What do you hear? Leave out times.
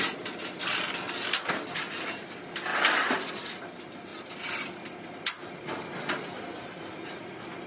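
Workshop metalworking noise: repeated knocks and clatter of tools on metal over a steady machine hum, the mix changing abruptly several times.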